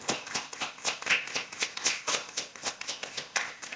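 A deck of tarot cards being shuffled in the hands: a quick, even run of papery slaps and clicks, about five or six a second.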